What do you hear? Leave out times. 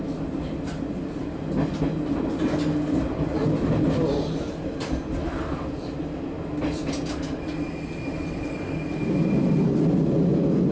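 Sanriku Railway 36-100 series diesel railcar running and slowing into a station, heard from inside: a steady rumble of engine and wheels with scattered clicks over rail joints and points.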